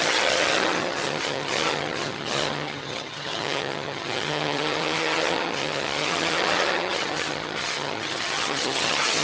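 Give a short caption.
Monster truck engines revving in an enclosed arena, their pitch rising and falling.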